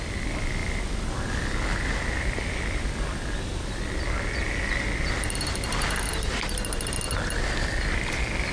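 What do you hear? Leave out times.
A chorus of frogs calling continuously, with many calls overlapping into an unbroken, fairly high-pitched wash.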